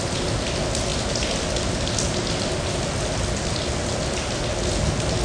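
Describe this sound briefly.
Steady rain falling, with scattered sharper drop hits.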